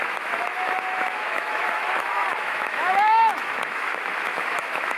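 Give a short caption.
Large audience applauding steadily, with a few rising whistles and calls over the clapping.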